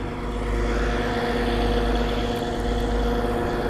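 The engine of a sand-dredging machine running steadily: a constant hum that holds one pitch throughout.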